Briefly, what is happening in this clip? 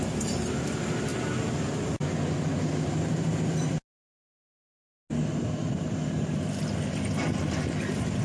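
Pork pieces deep-frying in a basket in a commercial fryer.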